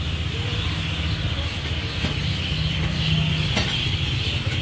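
Steady low engine hum with a steady hiss above it, and a single sharp click a little before four seconds in.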